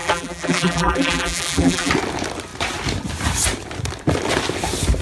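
Crinkling and rustling of paper and a cardboard toy box being handled, with several sharp taps and knocks scattered through it.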